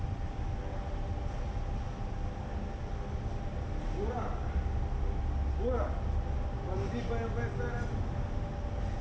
Binckhorst, Laak, The Netherlands - Sounds of the carrossery workshop
Sounds of the workshop (body repair for car). After having lunch, the mechanics are picking up their work again. From outside of the workshop the sounds of the machines and the workers chatting are blending together.
XY recording (AT-8022 into fostex FR2-LE).
Binckhorst Mapping Project.
24 May, ~13:00